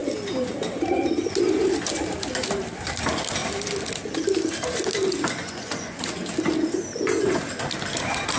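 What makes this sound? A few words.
pigeon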